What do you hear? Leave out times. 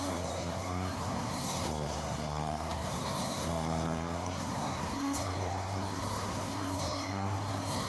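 Engine-driven brush cutter running while mowing grass, its engine pitch wavering and dipping several times, with scattered sharp ticks.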